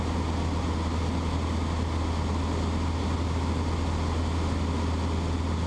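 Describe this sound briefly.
Cessna 152's four-cylinder Lycoming engine and propeller droning steadily at cruise power, heard from inside the cabin.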